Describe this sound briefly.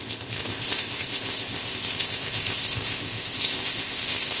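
Wagyu beef and chopped meat frying in hot oil in a nonstick pan: a steady sizzle.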